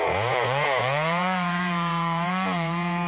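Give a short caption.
Two-stroke chainsaw crosscutting a felled teak log, running loud at high revs, its engine pitch dipping and recovering again and again as it cuts under load.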